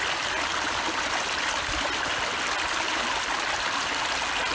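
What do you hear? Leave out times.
Desert wash running with shallow, muddy monsoon runoff: a steady rush of water flowing over gravel and stones.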